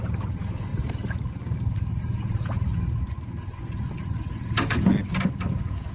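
Lake trout splashing at the surface beside an aluminium boat as it is hand-lined in, over a steady low rumble. A sharp knock about four and a half seconds in is the loudest sound.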